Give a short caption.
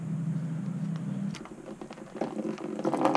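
Engine coolant draining from a 1980 Honda CX500's cooling system and splashing into a plastic tub, pouring in two long spells with a short break between.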